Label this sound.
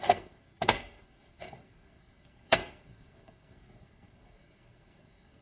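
clamp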